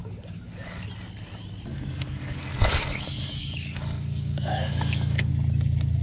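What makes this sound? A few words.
boat motor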